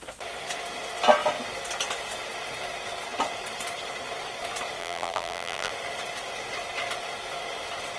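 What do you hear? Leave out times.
Cauliflower florets snapped and broken off by hand, a run of crisp cracks and clicks.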